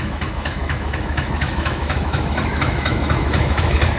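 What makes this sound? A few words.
diesel locomotive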